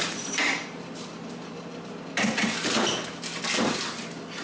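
Household handling noises: about four short bursts of scraping and rustling, as a door or drawer slides and items are moved about.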